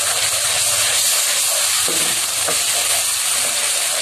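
Spice masala with yogurt sizzling in hot oil in a nonstick pan while a wooden spoon stirs it through, the bhuna stage of frying the masala. A steady sizzle, with a couple of light knocks about one and a half and two and a half seconds in.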